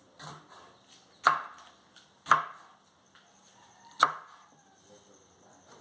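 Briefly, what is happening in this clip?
Kitchen knife chopping jalapeño peppers on a wooden cutting board.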